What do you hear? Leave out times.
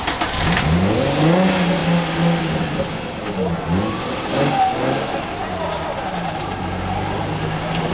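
Performance car engines revving and accelerating hard, beginning with a Nissan 350Z's V6: the engine note climbs in repeated sweeps as it pulls away through the gears.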